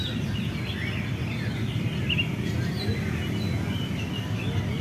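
Oriental magpie-robin singing a loose run of short, varied chirps and whistles, over a steady low rumble of background noise.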